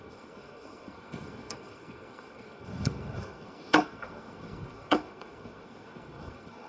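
Small ceramic espresso cups being handled and set down: four sharp, light clinks spread over a few seconds, the loudest about three and a half seconds in, with faint rustling in between.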